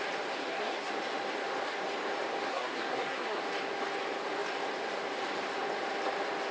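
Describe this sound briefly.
Conveyor belt running on its return side over steel return idler rollers: a loud, steady rushing noise with fine rattling.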